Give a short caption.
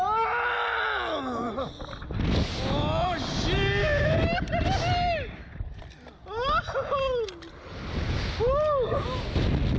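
A man and a woman screaming and yelling as they are launched on a slingshot thrill ride: several long, wordless cries that rise and fall in pitch. Wind rushes over the microphone beneath them.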